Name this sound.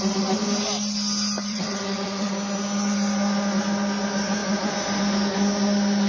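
machine motor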